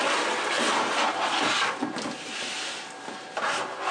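Plastic Beyblade stadium scraping and rubbing against a cardboard box as it is pulled out, in rough bursts for about two seconds, then a couple of shorter rubs near the end.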